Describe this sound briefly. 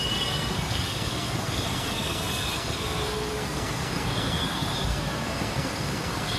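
Dense, slow-moving city traffic on a wet road, a steady mix of engines and tyre noise from cars, auto rickshaws and scooters.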